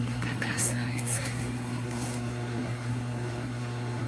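Steady low hum of a saltwater aquarium's pump equipment, with a few whispered words in the first half.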